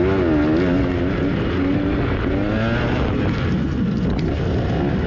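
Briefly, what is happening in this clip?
Dirt bike engine ridden hard off-road.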